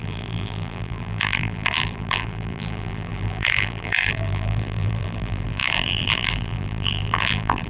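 Scattered light clicks and taps of kitchenware being handled while an airtight container is filled, about a dozen over the stretch, the loudest pair about three and a half seconds in, some with a faint brief ring.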